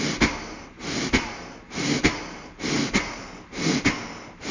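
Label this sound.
breathing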